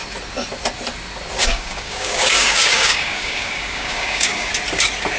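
Scattered knocks and clicks, with a short scrape about two and a half seconds in, from hand work on MDF wardrobe coving.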